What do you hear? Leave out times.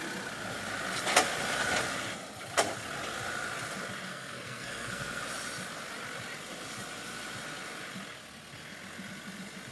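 Four-wheel-drive engine running at low revs as the vehicle crawls through deep ruts.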